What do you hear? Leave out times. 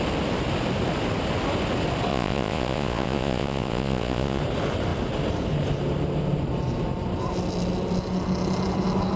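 Mazda RX-7 FD's twin-turbo 13B rotary engine at speed on track, rising slowly in pitch through the revs.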